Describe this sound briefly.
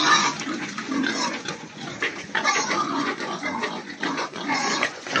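Several pigs grunting and squealing.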